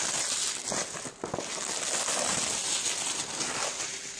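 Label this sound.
packaging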